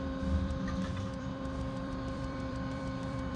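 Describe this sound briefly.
CNC machining centre running with a constant whine as an HPX solid carbide drill cuts through holes in a 4140 steel plate.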